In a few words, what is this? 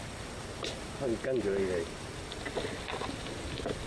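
mountain bike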